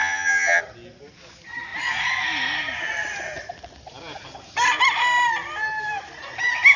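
Gamecock roosters crowing, several birds in turn with some calls overlapping, a fresh crow every two to three seconds.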